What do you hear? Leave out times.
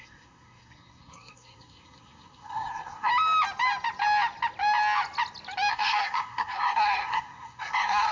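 Common cranes calling.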